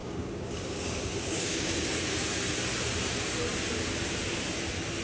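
Water poured from a metal pan onto a hot flat-top griddle sizzles and hisses as it flashes to steam, lifting the baked-on grease for cleaning. The hiss starts about half a second in and holds steady over a low rumble.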